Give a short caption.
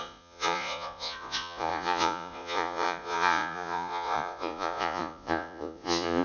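Hand socket ratchet clicking in spells as bolts are turned to fit a parking brake lever bracket, with clinks of metal parts being handled.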